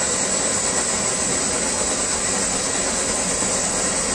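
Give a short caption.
Brass pressurized kerosene stove (Primus-type) burning with a steady, even hiss.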